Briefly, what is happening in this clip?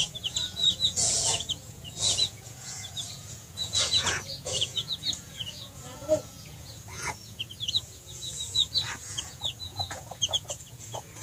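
Chicks cheeping rapidly and continuously in high, short peeps, with a mother hen's clucks among them.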